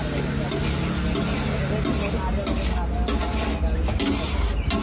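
Metal spatula scraping and stirring pav bhaji mash across a large flat iron tawa, in regular strokes about every two-thirds of a second, with the hot bhaji sizzling.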